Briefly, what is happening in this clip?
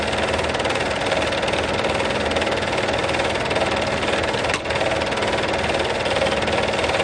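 Home-movie film projector running.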